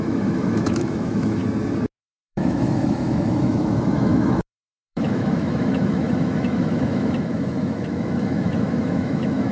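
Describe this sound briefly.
Steady hum of distant road traffic, an even background rumble broken by a few brief gaps of silence, with a short thump a little after the first gap.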